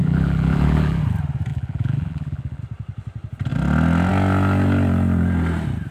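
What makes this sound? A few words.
scooter engine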